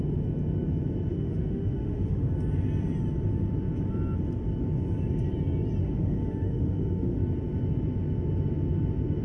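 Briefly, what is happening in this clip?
Jet airliner cabin noise heard from a window seat over the wing during the climb after takeoff: the engines and airflow make a steady roar with a steady whine running over it.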